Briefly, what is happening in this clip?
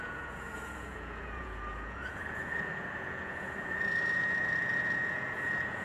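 Caterpillar twin-engine scraper driving, its engines and drivetrain running loudly with a high whine.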